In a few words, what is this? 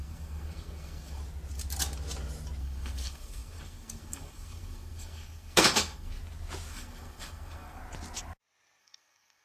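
metal belt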